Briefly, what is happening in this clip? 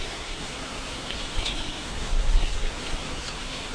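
Computer mouse clicking.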